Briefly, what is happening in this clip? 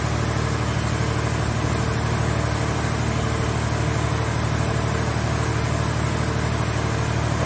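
Scrap car-shell baler's hydraulic power unit running, a steady low drone with faint steady tones above it, while its loader grab arm is worked.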